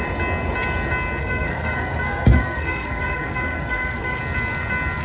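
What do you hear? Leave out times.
Railroad crossing warning bell ringing steadily as the gate arms come down, over a low rumble.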